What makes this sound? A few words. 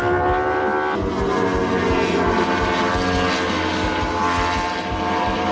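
motorcycle engine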